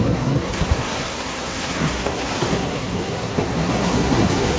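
Wind buffeting the microphone in uneven gusts over the steady wash of waves against the breakwater.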